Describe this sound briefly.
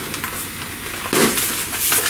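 Handling noise as a laptop is turned over in the hands.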